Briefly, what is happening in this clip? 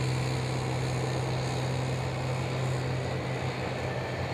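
Youth ATV engines running steadily as the quads lap the track.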